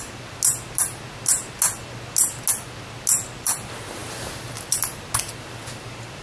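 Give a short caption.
A single beam-spring key switch in a small custom housing being pressed repeatedly with a fingertip, giving sharp clicks.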